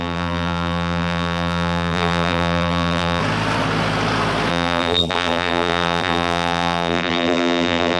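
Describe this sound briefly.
Tractor engine running steadily as it carries and drags an uprooted tree stump in a root grapple, with several sharp knocks and clanks from the grapple and the stump.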